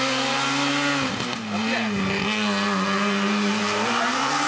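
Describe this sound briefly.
Rally cars at full race pace, one after another. Each engine revs high and drops back in repeated rising and falling sweeps as the car brakes for a corner and powers out of it.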